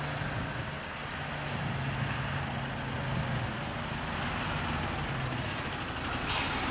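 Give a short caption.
Heavy diesel fire-truck engines running.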